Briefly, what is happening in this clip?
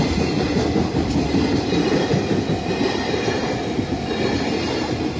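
Container freight train's wagons rolling past close by: a continuous rumble of steel wheels on the rails, with the clickety-clack of wheels crossing rail joints.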